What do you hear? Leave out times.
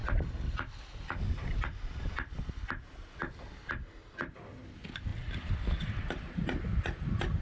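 Large knife hewing a birch spoon blank braced on a wooden chopping block.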